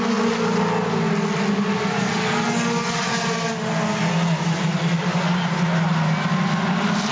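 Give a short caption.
Several mini stock race car engines running hard at once, their pitches rising and falling together as the cars race past.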